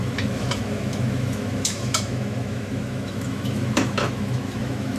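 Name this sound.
kitchen fan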